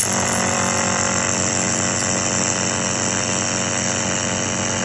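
A loud hiss from the laser welding cuts off right at the start, leaving a steady electrical hum from the handheld laser welding machine with a faint regular pulsing.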